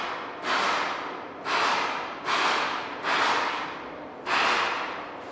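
Rhythmic backing track of swishing, cymbal-like hits, a little under one a second, each striking sharply and fading away.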